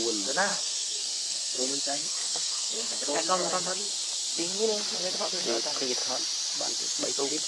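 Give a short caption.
A steady, high-pitched insect drone, with a person talking off and on over it.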